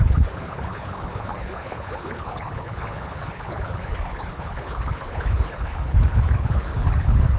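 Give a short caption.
Shallow river running over stones, a steady rushing hiss, with gusts of wind buffeting the microphone in low rumbles that come and go.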